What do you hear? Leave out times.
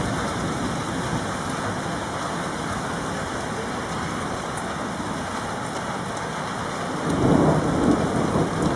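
Steady rain during a thunderstorm.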